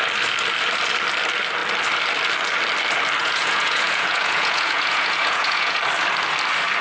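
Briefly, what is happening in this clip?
Many glass marbles rolling along wooden marble-run tracks: a continuous rolling rumble thick with small clicks and clatter.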